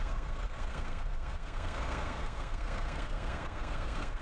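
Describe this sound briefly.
Massey Ferguson tractor's diesel engine idling steadily with a deep, even rumble.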